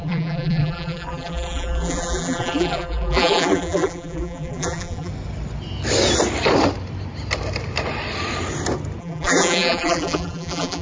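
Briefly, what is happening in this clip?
Brushless-motor Traxxas TRX-4 RC truck being driven in short throttle bursts on pavement.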